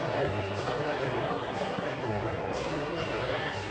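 Steady background hubbub of a large indoor hall: distant voices and room noise, with no nearby voice.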